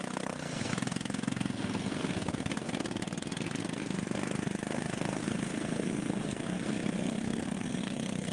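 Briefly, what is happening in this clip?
Several racing lawn mowers' small engines running hard, their pitch rising and falling as they rev and ease off through the course.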